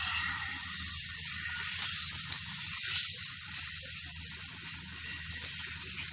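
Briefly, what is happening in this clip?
Buckwheat-flour (kuttu) batter sizzling in hot oil in a frying pan.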